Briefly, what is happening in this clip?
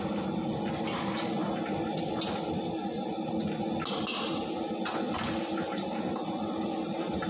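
Gas burner running at a strong flame under a carbon-steel wok of oil.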